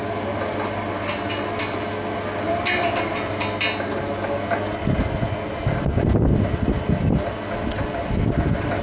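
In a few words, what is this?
insect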